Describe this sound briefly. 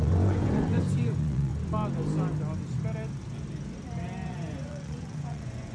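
Low, steady rumble of a car engine idling.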